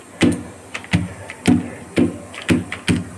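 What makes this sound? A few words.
masher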